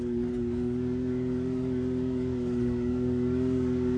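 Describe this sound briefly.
Can-Am side-by-side engine under throttle. The revs jump up a moment in and hold almost level as the machine gathers speed, the sound slowly growing louder.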